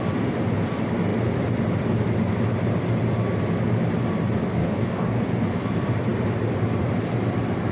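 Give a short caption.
Feida central-impression flexographic printing press running, its rollers carrying and printing a kraft paper web for paper bags: a steady, loud mechanical running noise with a low hum. Faint short high-pitched chirps come and go throughout.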